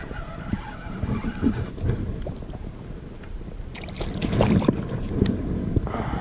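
Wind rumbling on the kayak-mounted camera's microphone, with handling knocks as the angler's arm and hands work the rod close to it while fighting a hooked bass. A few short, sharp noises come about four seconds in and again near the end.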